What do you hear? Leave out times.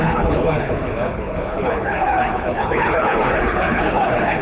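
Indistinct voices of spectators talking and calling out near the pitch side.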